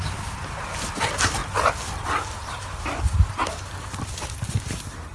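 Dogs at play making a string of short, sharp sounds, about seven in the first five seconds, with a low thump about three seconds in.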